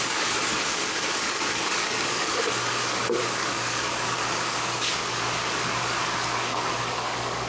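Pan of browned roux sizzling steadily as chicken broth is poured in from a plastic container and stirred, with a single sharp knock about three seconds in.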